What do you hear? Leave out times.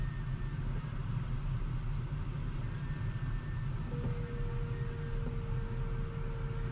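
Steady rushing airflow noise in an LS-4 glider's cockpit. Over it, the variometer's audio tone holds one pitch that creeps slightly higher, the climb signal in a thermal.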